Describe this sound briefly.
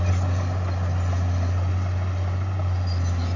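Komatsu D51PX bulldozer's diesel engine running steadily under load, its low note dipping briefly a few times as the machine works.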